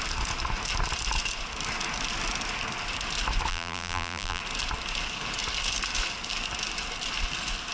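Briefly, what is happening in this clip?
Mountain bike being ridden fast over a rough dirt and grass track: a steady hiss of tyres on the ground, with frequent clicks and rattles from the bike over bumps and a low rumble underneath.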